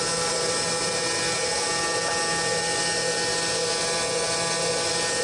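Tongtai GT-630 five-axis machining centre's high-speed spindle milling a metal part with a tapered end mill: a steady whine of several held tones over a high hiss.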